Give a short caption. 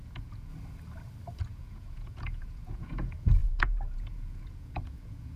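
Water lapping and splashing around a plastic sit-on-top kayak under way, with scattered paddle drips.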